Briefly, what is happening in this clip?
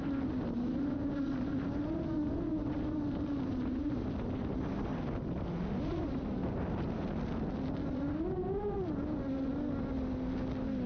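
FPV quadcopter's motors whining, the pitch rising and falling over and over as the throttle changes through the dive, over a steady rush of air.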